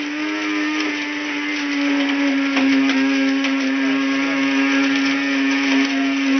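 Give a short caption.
Blendtec blender motor running at high speed with the pulverised remains of a tape measure rattling and grinding in the jar.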